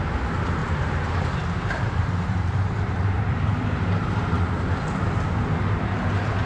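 A field of road racing bikes rushing past at racing speed, a steady noisy rush with a low steady hum underneath.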